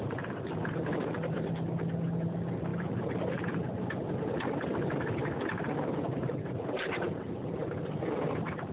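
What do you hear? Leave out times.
Engine drone and road noise heard inside the cabin of a moving vehicle, with a few sharp knocks from bumps in the road.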